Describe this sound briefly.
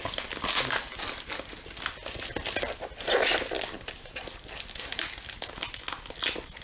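A taped cardboard parcel being cut open with a knife: plastic wrap crinkling, packing tape tearing and the blade scraping on cardboard. It comes as irregular rustles and crackles, with a few louder rips.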